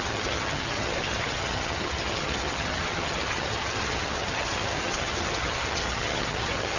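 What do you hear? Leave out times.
Steady heavy rain.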